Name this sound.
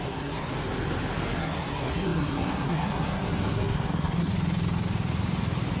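griddle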